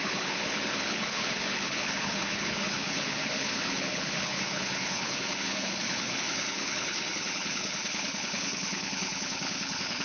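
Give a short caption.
Westinghouse Air Brake compressor with a LeRoi Dresser Series 800 three-cylinder, two-stage pump, driven by a 10 hp single-phase electric motor, running steadily with a fast, even pulsing beat. It has just started on a test run with no controls connected and is pumping up its tank.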